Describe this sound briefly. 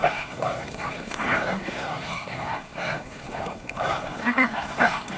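A large flock of domestic geese honking continuously, many calls overlapping.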